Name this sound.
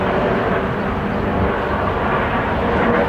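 airplane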